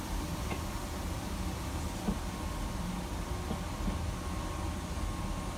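Monorail car running steadily, heard from aboard: an even low rumble and hiss with a faint steady whine over it.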